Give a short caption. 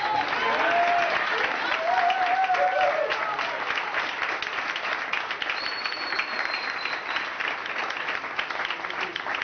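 Group of people applauding steadily.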